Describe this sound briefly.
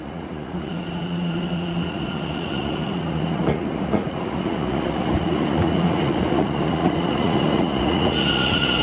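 Electric multiple-unit passenger train passing at steady speed. The motors give a steady high whine that comes and goes as the cars go by, over running wheel and rail noise.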